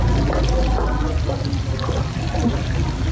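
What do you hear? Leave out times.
Metal ladle stirring and scraping in a steel wok as garlic and chopped fresh pepper fry, with scattered clicks of the ladle striking the pan over a steady low rumble.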